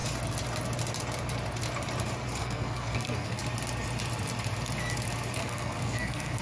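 Asparagus spears sizzling and crackling in hot oil in a frying pan, with a steady low hum underneath.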